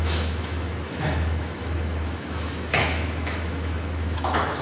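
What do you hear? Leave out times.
Sharp, separate clicks of a table tennis ball bouncing while the players get ready.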